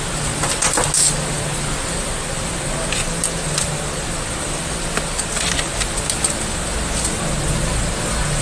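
Small clicks and taps of a plastic spudger and ribbon cables being handled inside an opened MacBook Pro's case: a quick cluster of sharp clicks about half a second in, then scattered lighter ticks. A faint low hum sits underneath.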